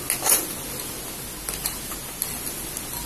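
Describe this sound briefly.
Cutting pliers stripping the insulation off an electrical wire end.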